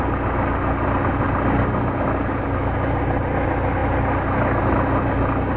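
Super Decathlon's four-cylinder aircraft engine idling steadily, heard from inside the cockpit, with a constant hum.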